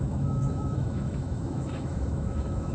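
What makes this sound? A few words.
golf putt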